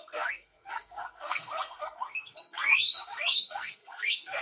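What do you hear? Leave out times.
Several guinea pigs wheeking.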